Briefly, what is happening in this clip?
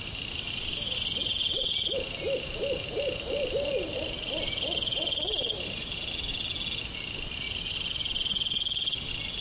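Crickets and other night insects chirping.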